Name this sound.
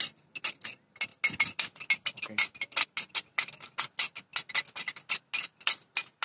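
clicking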